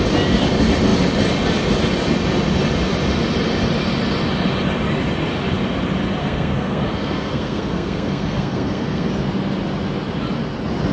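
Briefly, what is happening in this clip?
Indian passenger express train at a station platform.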